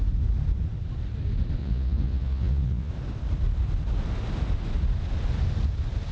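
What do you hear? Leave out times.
Strong wind buffeting the microphone over ocean surf breaking and washing up the beach.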